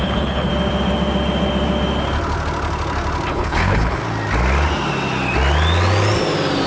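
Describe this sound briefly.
Turbocharged Massey Ferguson 95X tractor diesel running, first holding a steady idle with a high whine.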